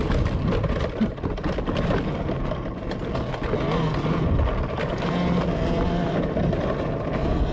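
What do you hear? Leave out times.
Talaria Sting electric dirt bike ridden along a bumpy dirt trail: the electric motor's whine rising and falling with the throttle, over a low rumble, with frequent rattles and knocks from the bike over bumps.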